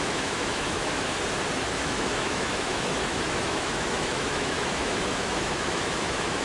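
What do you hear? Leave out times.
Steady medium-intensity rain falling: an even, unbroken hiss of many drops with no single loud event.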